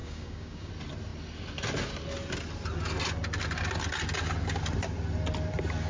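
Drinks vending machine dispensing a bottle of coffee: a sharp clunk about one and a half seconds in as the bottle drops into the bay, then rattling and clicking of the bay flap and bottle as it is taken out, over a steady low hum.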